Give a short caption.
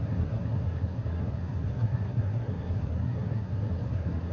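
Steady low rumble inside the cabin of a 2023 Range Rover standing with its engine idling.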